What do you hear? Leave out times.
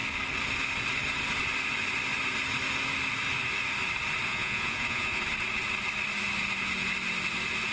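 Motorcycle engine at speed, recorded onboard, under heavy wind noise.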